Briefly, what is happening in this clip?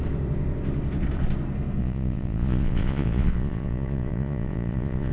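Mercedes-Benz Citaro city bus's diesel engine idling at a stop: a steady low hum, with a few brief knocks over it.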